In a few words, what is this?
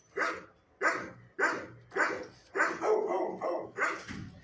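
dog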